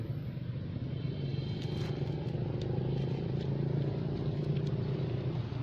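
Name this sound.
engine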